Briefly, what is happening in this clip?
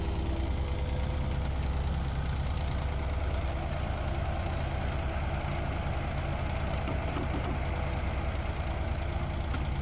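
Diesel engines of a CAT 305 CR mini excavator and a Yanmar C30R tracked dumper running steadily at close range while the excavator digs and loads soil. A few faint knocks come from the bucket working.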